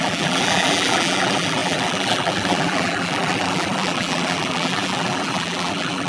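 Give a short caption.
Ocean surf breaking on a rocky shore: a steady rush of noise that swells louder several times as waves break.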